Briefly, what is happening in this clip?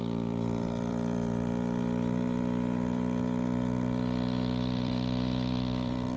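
Honda QA50 mini bike's small 49 cc four-stroke single-cylinder engine running under way, its pitch climbing as it accelerates.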